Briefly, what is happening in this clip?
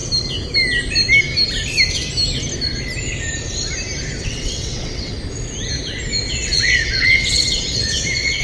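Many songbirds chirping and singing at once, a dense overlapping chorus of short calls and trills over a steady low hiss.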